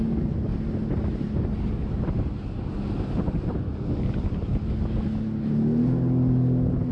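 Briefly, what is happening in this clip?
Sea-Doo GTX jet ski running at speed over choppy sea: a steady engine drone with water rushing against the hull and wind buffeting the microphone.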